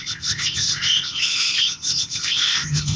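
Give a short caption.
Zebra finches and their nestlings chirping in a nest box: a dense, rapid chatter of high-pitched calls.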